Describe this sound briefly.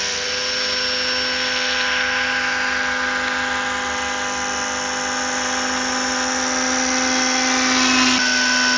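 Radio-controlled scale model helicopters flying: a steady high whine of motor and rotors with several pitched tones, sliding in pitch as a model passes.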